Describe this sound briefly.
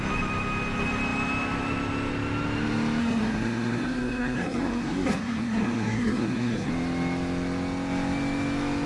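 Mercedes-AMG GT4 race car's twin-turbo V8 heard from inside the cockpit at track speed.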